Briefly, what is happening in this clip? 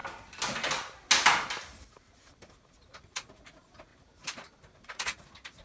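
Plastic diffuser cover of an LED ceiling light being worked off its base.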